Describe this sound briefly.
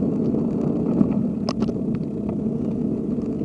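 Steady rushing of wind and road noise on a camera riding along on a moving bicycle.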